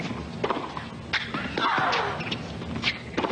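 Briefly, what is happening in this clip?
Tennis rally on a hard court.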